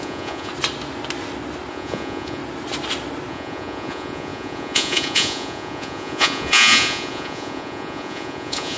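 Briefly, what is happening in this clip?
Scattered light clicks and taps of hand tools being handled on a workbench.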